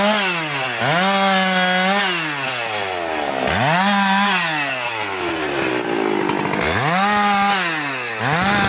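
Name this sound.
chainsaw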